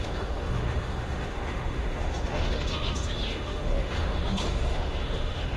15:25 Brno, Lužánky
(remote microphone: AOM5024/ IQAudio/ RasPi2)